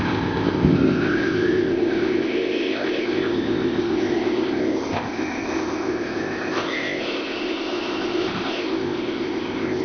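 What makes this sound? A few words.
motorcycle engine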